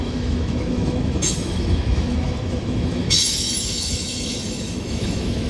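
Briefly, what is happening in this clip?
Loaded freight train of tank cars and a covered hopper rolling past close by: a steady rumble and clatter of steel wheels on the rails, with a few sharp clanks.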